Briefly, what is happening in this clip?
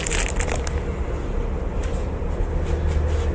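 Crinkly rustling of a hijab scarf being handled and pinned at the shoulder.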